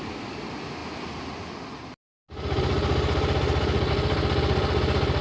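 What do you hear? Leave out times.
Riding noise from a moving motorcycle.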